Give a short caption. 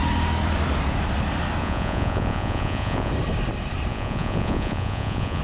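Road traffic noise heard while travelling along a paved road.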